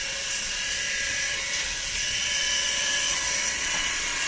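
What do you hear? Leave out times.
Three-head rotary electric shaver running steadily with a high whining motor hum while it is passed over the face to finish off the remaining stubble.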